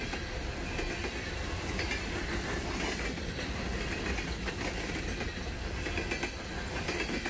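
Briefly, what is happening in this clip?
Freight train cars rolling past: a steady, loud noise of steel wheels on rail, with irregular clicks as the wheels cross rail joints.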